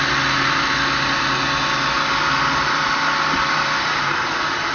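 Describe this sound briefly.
Vertical milling machine running, its cutter machining a 6061 aluminium plate with a steady cutting noise.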